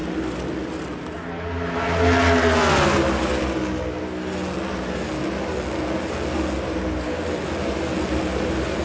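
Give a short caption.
NASCAR Cup Series V8 stock cars running past in a line, a steady engine drone.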